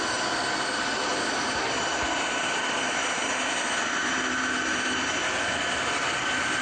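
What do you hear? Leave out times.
Tineco cordless wet-dry floor washer running as it is pushed across a tiled floor: a steady motor hum and high whine.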